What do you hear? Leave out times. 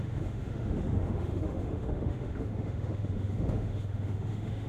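A vehicle running steadily on the move, a low rumble with wind buffeting the microphone.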